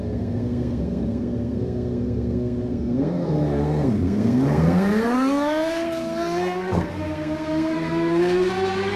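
A drag-racing engine held at steady revs on the start line, then launching and accelerating away in a long rising pitch, with a short break in the rise about six and a half seconds in.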